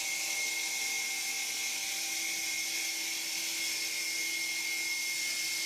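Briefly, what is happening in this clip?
CNC stone profiling machine running, its water-cooled profiling wheel grinding a moulded edge into a granite slab. A loud, steady hiss with a high whine held throughout.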